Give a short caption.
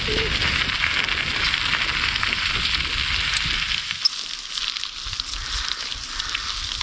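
Wind rushing over the microphone, with tyre noise, as a bicycle rolls downhill on a paved road.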